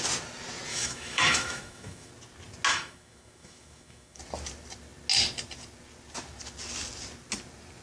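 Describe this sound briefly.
Scattered knocks and clicks of metal parts being handled on a workbench.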